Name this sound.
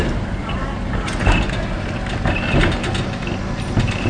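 tram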